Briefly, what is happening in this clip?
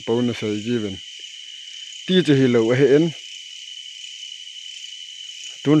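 A steady night chorus of crickets, holding one constant high tone throughout. Over it a man's voice speaks in three stretches.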